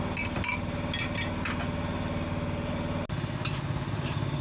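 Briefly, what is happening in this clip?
A small engine humming steadily at idle, with a few sharp clinks of a metal serving scoop against ceramic plates as fried noodles are dished up.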